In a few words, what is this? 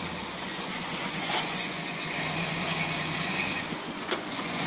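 truck engine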